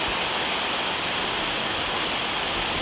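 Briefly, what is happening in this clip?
Heavy rain pouring steadily onto dense foliage and trees: an even, unbroken hiss.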